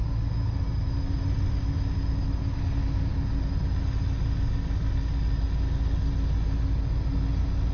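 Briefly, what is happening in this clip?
Steady rumble of a moving road or rail vehicle, with a few steady hums over it.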